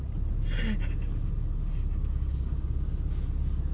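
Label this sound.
car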